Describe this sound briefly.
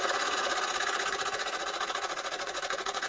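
Small 1906 Fritz Neumeier live-steam toy engine running down with its burner out: a fast, steady chuffing that gradually slows into separate beats and fades as the steam pressure drops.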